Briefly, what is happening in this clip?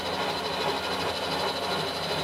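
Milling machine table power feed running as it traverses the table to the next valve guide, after a few clicks of the controls.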